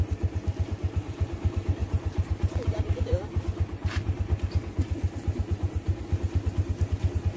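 Single-cylinder motorcycle engine of a tricycle running steadily underway, heard from inside the sidecar as a fast, even low pulsing.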